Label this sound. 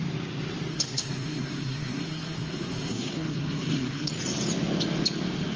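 leaves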